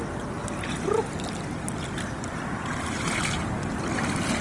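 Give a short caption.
Steady low rumble of ambience on the Rhine.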